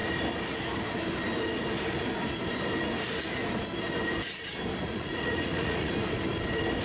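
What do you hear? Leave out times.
Freight train tank cars rolling past at close range: continuous wheel-on-rail noise with a steady high-pitched wheel squeal, and occasional clicks as wheels pass over rail joints.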